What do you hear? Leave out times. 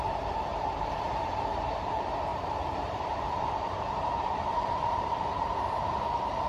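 SMRT C151A electric train (Kawasaki/CSR Sifang, Fuji Electric IGBT-VVVF drive) running along the line, heard on board as a steady rumble and rail noise.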